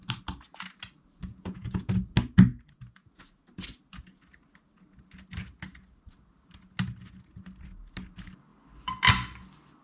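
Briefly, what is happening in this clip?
Hard plastic Lego Technic parts clicking and clacking as they are handled and pressed into place, with irregular knocks.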